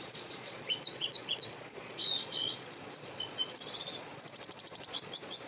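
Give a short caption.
Birds chirping and calling, many short high notes, quick sweeps and trills overlapping.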